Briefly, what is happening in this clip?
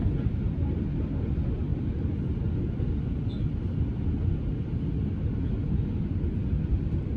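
2001 Bombardier R142 subway train running at speed, heard from inside a car as a steady low rumble of wheels on the rails.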